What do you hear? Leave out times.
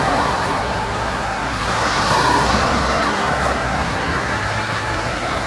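Road traffic: cars passing on a road over a steady low rumble.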